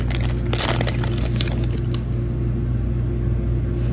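Foil wrapper of a Pokémon card booster pack crinkling and crackling as it is torn open, loudest about a second in and dying away after about two seconds. A steady low hum runs underneath.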